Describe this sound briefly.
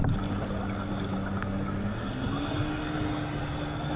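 Scuba diver breathing through a regulator underwater.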